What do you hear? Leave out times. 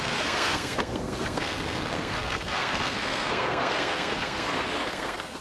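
Wind rushing over the microphone of a camera carried by a downhill skier, mixed with skis hissing and scraping over packed snow.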